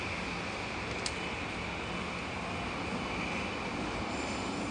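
SkyTrain metro train running at an underground station track: a steady rumble, with a high electric whine joining near the end.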